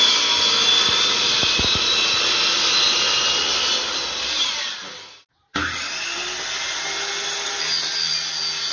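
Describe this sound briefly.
Stanley 1510-watt circular saw running under load, its blade cutting through a board along a clamped straightedge guide, with a steady motor whine over the cutting noise.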